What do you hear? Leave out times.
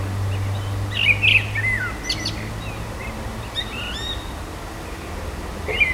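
Common blackbird singing.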